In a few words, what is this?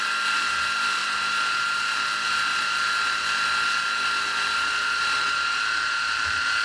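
milling machine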